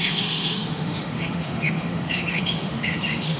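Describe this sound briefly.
Small birds chirping: short, sharp high chirps scattered throughout.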